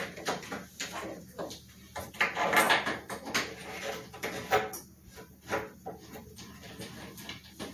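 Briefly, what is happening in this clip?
Knocks, clicks and scraping of wooden furniture panels being handled during bed assembly.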